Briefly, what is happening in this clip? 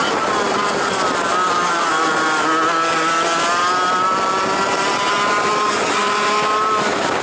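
Racing kart engine heard from onboard at full race pace, its pitch climbing steadily as it accelerates.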